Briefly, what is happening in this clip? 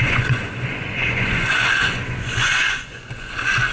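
Skis scraping over packed snow while making turns down a slope, with a steady rush of wind on the camera microphone.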